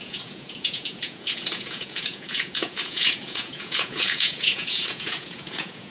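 Plastic packaging crinkling and tearing as it is opened by hand: a dense run of quick, sharp crackles, thickest in the middle.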